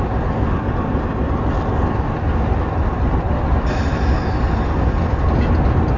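Diesel-electric locomotive running as it rolls slowly toward the listener, a steady low engine rumble. About four seconds in, a high metallic squeal sets in and fades over the next second.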